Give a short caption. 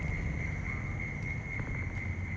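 Steady high-pitched trill of night insects over a low rumble, slowly fading out.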